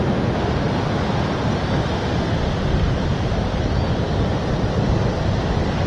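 Steady rush of ocean surf mixed with wind, with wind buffeting the microphone and giving a heavy low rumble.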